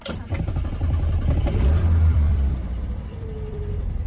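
1971 BMW 2002's carburetted four-cylinder engine starting on the key with the choke left in, heard from the driver's seat: it catches about a quarter second in, runs up for a couple of seconds, then settles to a steady idle at about 1000 rpm.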